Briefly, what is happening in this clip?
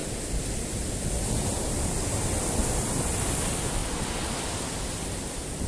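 Rough sea surf breaking on a sandy beach.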